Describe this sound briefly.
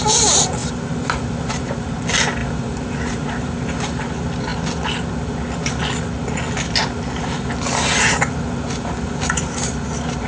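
Close-up chewing of a big mouthful of bossam wrap (pork and salted napa cabbage), mouth closed, with small clicks and three short hissing rushes of breath. A steady low hum runs underneath.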